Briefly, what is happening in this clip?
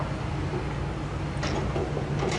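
Hidromek backhoe loader's diesel engine running steadily while it works through demolition debris.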